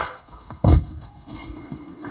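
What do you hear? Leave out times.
Hands working the plastic air-filter housing and intake duct of a van's engine: a string of sharp plastic clicks and knocks.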